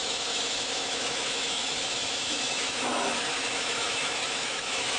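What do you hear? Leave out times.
Miller 375 Xtreme air plasma torch on a CNC table cutting thin aluminum sheet: a steady hiss of the arc and air jet.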